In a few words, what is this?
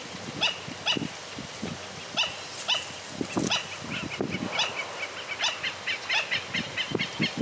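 stilt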